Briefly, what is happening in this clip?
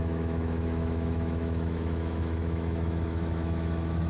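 Cessna 150's four-cylinder Continental O-200 engine and propeller running steadily in flight, heard from inside the cabin. It makes a constant, unchanging drone.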